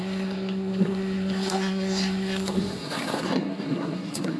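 Small boat's motor humming at a steady pitch, stopping about three seconds in, with water lapping and a few light clicks.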